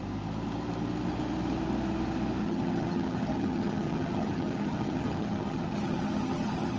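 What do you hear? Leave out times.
JCB 3DX backhoe loader's diesel engine working as the front bucket pushes and levels soil, revving up and easing off in turns.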